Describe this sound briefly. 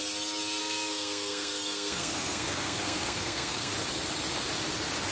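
Handheld electric marble cutter with a 4-inch blade sawing along a thick stone slab: a loud, steady grinding.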